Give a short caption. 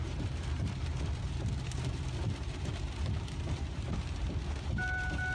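Rain pattering on a car's windshield and roof, heard inside the cab over the low rumble of the engine and tyres on the wet road.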